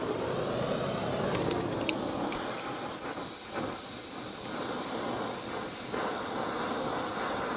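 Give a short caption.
Oxy-fuel torch flame hissing steadily as it heats the tapered horn of a forged steel ram's head so it can be twisted.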